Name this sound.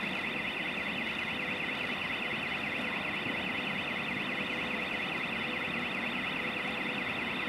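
alarm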